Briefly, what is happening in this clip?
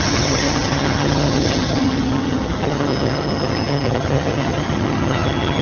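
An Amtrak passenger train coming in close past the platform.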